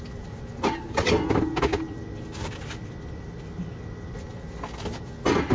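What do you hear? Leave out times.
Plastic storage bins and items knocking and clattering against the wire shelves of a refrigerator as they are lifted out, in two short bursts.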